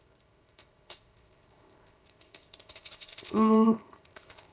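Small sharp clicks and ticks of a steel watch bracelet and its milled clasp being handled, a few scattered at first and then a busy run from about two seconds in. A short hummed "mm" from a man's voice comes a little after three and a half seconds in.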